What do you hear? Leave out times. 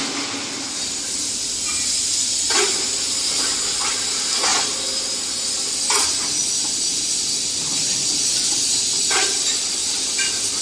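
QTJ4-25D automatic concrete block making machine running.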